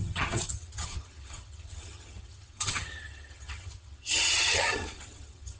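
Knocks and clinks of iron weight plates and chain on a weight belt as it is put on, starting with a heavy knock, with a longer rushing noise a little past four seconds in.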